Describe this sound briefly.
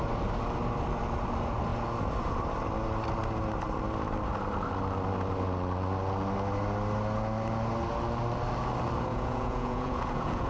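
Rotax Micro Max 125 cc two-stroke kart engine at racing speed. Its pitch drops into each corner and climbs again on the straights, several times over, above a steady low rumble.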